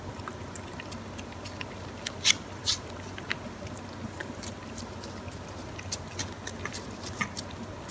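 Two Ragdoll cats licking a lickable paste treat from a squeeze tube: faint, irregular wet tongue clicks and smacks, with a couple of louder smacks about two and a half seconds in.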